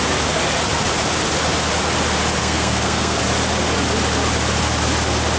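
Water rushing steadily through a canal lock's overflow weir, a constant loud hiss. A low steady hum comes in about one and a half seconds in.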